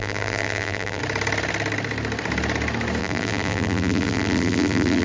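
Engine sound of a battery-powered miniature walk-behind paddy tractor, built to sound like a diesel, being revved: it runs at idle, then the note steps up about two and a half seconds in and climbs again a little later.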